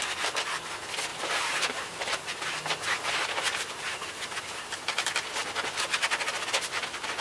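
V-notched spatula scraping and spreading epoxy across a Garolite LE fiberboard sheet: faint, irregular scratching and small clicks, with a quicker run of clicks about five seconds in.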